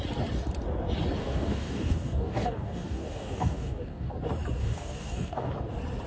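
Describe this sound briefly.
Strong wind buffeting the microphone over choppy water lapping at a small boat's hull, with a spinning reel being wound in short spells while a fish is played on the rod.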